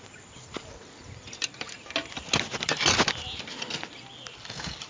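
Footsteps and crackling on a dry dirt path littered with leaves and twigs, with a burst of loud crunches about two and a half seconds in. Faint bird calls are also there.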